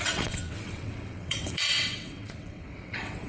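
A few light metallic clinks and taps, about six separate ones spread over the few seconds, as small aluminium alloy sample pieces are picked up and handled against a handheld analyzer.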